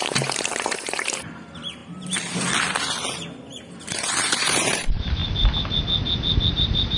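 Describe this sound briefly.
Water trickling steadily.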